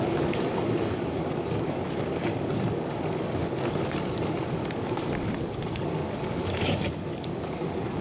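Wind buffeting the microphone as a steady rushing noise, with scattered light clicks and rattles and a sharper knock about seven seconds in.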